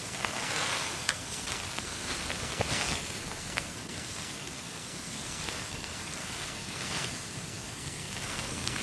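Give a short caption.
Minced meat and spring onions sizzling in a small pan over a Trangia spirit-burner flame, in waves of hiss, with a few sharp clicks.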